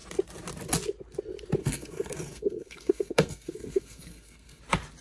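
A large cardboard shipping box being opened by hand: a run of sharp knocks and scrapes from the cardboard flaps, with tearing and rustling of the packing.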